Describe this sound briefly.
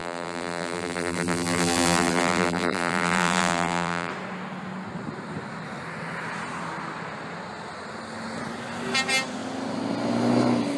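A convoy of heavy trucks passing one after another, their diesel engines swelling and fading with each pass.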